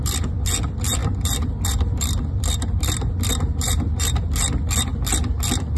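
Socket ratchet wrench backing out a brake-line banjo bolt, its pawl clicking in an even train of about four clicks a second as the handle is swung back and forth.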